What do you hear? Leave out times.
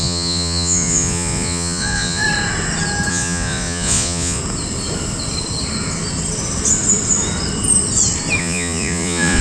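Background birds chirping and calling, many short high chirps and trills, over a steady high-pitched hiss.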